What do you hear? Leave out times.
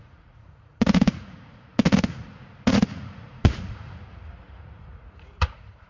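Daytime fireworks.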